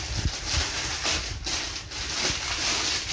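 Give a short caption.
Clear plastic polythene bag crinkling and rustling as a folded shirt is worked out of it, with a few sharper crackles.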